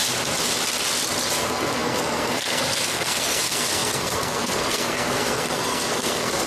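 Dry leaves and twigs rustling and crunching under running, scuffling dogs, in uneven surges of crackly rustle.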